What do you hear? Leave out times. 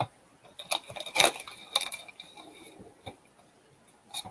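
Hockey trading cards being shuffled through by hand: faint, scattered clicks and slides of card stock against card stock.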